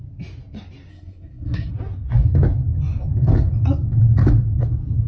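Skateboard rolling on a tile floor: a series of irregular clicks and knocks over a low rumble of the wheels, which grows from about two seconds in.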